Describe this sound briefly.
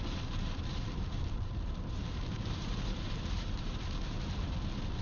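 Car driving at highway speed on a wet road.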